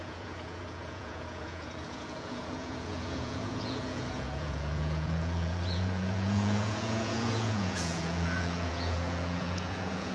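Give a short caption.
Diesel engine of a tractor unit pulling a loaded tipper semi-trailer at low speed.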